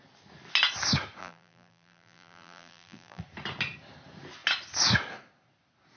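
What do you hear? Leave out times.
Dive weights on a weight belt clinking together during deadlift repetitions.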